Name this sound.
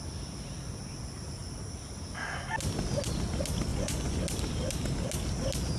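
rooster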